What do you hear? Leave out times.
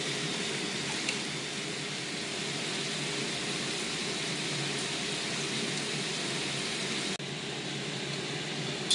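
Cabbage stir-frying in a wok: a metal spatula scrapes and clinks against the wok over a steady rushing noise.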